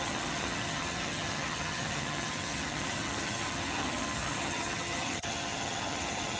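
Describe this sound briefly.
Tormach PCNC 1100 CNC mill spindle running as a milling cutter machines an aluminium block under flood coolant: a steady machining hum and whine.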